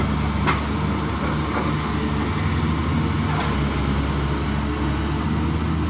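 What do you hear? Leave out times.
Hydraulic excavator's diesel engine running steadily while digging, with a few short sharp knocks or clanks, the bucket working in the ditch.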